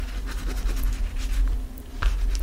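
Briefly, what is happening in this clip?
A small white crayon-like stick scratching across watercolour paper in short strokes.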